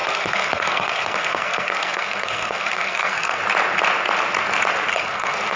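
A hall audience applauding, with a few nearby claps standing out sharply at about three a second.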